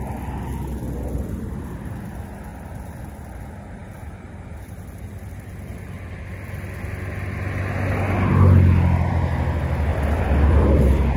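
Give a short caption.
Road vehicles passing one after another, each swelling up and fading away with a rise and fall in pitch as it goes by.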